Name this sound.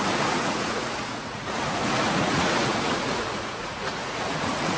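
ocean waves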